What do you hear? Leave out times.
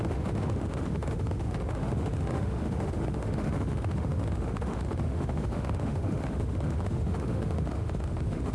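Helicopter in flight heard from aboard: a loud, steady drone of engine and rotor.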